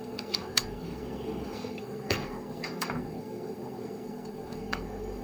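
A small screw being driven into a plastic charger case with a screwdriver, with a few separate light clicks as the case is handled and the screw turns.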